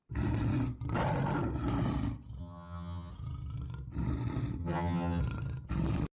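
Lion roaring: several loud, rough roars with a quieter stretch in the middle, cutting off suddenly near the end.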